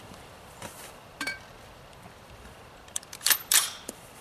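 Sharp mechanical clicks from a beer can launcher being handled and readied for the next shot: one click about one and a half seconds in, then a quick cluster of clacks past the middle.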